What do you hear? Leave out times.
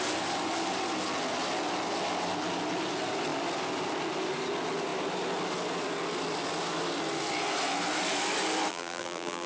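A pack of non-winged sprint cars racing on a dirt oval, several engines running at once, their pitch rising and falling as the cars go through the turns and down the straights.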